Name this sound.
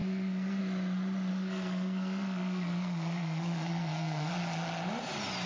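diesel truck engine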